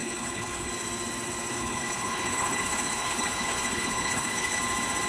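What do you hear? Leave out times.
Citizen L12 Swiss-type CNC lathe's spindles running, a steady whine made of several tones.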